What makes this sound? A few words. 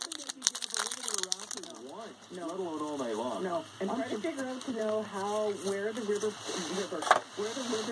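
card wrapper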